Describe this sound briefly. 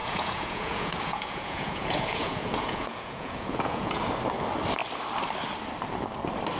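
Ice hockey skates scraping and carving across the ice, with frequent sharp clacks of sticks and puck.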